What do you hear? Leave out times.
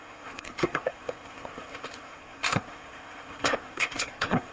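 Bar clamps being set on a metal strip over a wooden panel: a series of sharp clicks and knocks at irregular intervals, some in quick clusters.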